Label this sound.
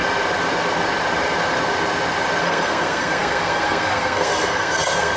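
lathe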